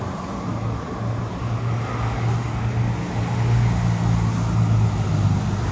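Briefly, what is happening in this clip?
Perodua Kancil engine running steadily while its air conditioning is charged with R134a refrigerant.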